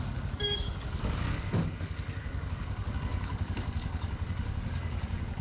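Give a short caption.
A small vehicle engine running steadily close by, a low pulsing drone.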